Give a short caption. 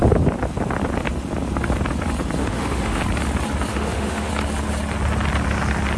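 Motorcycle riding along a road: a steady low engine rumble mixed with heavy wind buffeting on the microphone.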